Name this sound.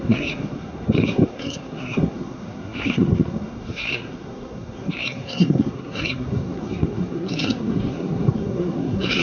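bird flock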